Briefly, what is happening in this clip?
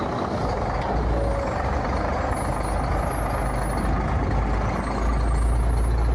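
Volvo FL10 tipper truck's straight-six diesel engine running with a steady low rumble that swells a few times.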